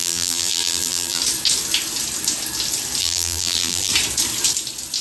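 Shower spray running and splashing onto an arm and the tiled wall while a hand rubs the body scrub off under the water. The hiss eases slightly near the end.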